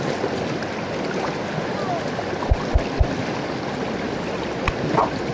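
Shallow river water rushing and splashing steadily around a wet carpet being hauled through it. Three low thumps come in quick succession about two and a half seconds in.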